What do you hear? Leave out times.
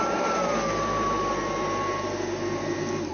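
Oreck upright vacuum cleaner running with a steady high motor whine.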